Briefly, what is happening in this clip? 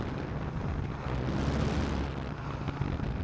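Hexacopter's electric motors and propellers droning steadily with a low hum, heard through the small camera carried on the aircraft, with wind rushing over its microphone.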